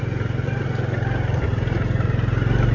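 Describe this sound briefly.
A motor vehicle's engine running steadily, gradually getting louder as it pulls along.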